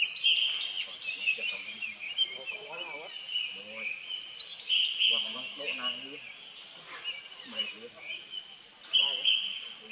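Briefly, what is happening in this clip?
Many small birds chirping and twittering together in a continuous, busy chorus of short high calls, with faint voices now and then underneath.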